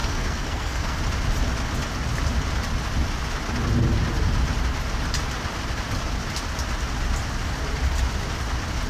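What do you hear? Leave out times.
Heavy rain falling steadily in a thunderstorm.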